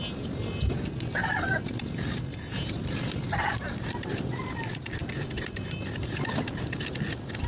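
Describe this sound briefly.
Utility knife shaving a thin bamboo strip: sharp small clicks and scrapes throughout.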